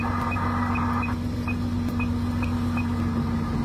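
A boat's engine running steadily with a low, even drone, heard from inside the wheelhouse. A hiss over it stops about one and a half seconds in, and faint short high pips sound every half second or so.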